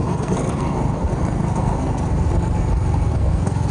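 Motorcycle engine running steadily while the bike is ridden along a road.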